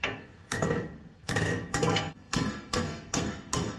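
Hammer blows on a bent metal mounting tab of a race car chassis, struck against a second hammer held behind it as a backing, to straighten the tab. The blows come at about two a second, each with a short metallic ring.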